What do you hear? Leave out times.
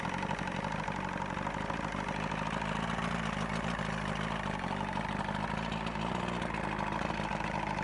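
1994 Johnson 90 hp V4 two-stroke outboard running steadily on a flushing hose.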